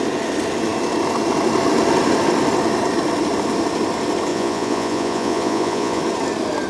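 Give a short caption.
Kenwood stand mixer's motor running steadily with a whisk, beating creamed butter, sugar and eggs for a cake batter.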